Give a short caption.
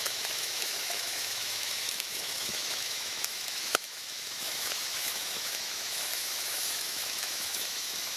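Wood campfire crackling, with frequent sharp pops over a steady hiss, as a whole chicken roasts directly on the flames.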